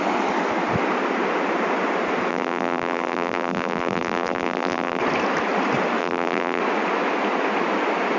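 Shallow river running over stones: a steady, even rush of flowing water.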